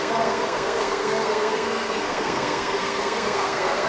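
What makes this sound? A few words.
room noise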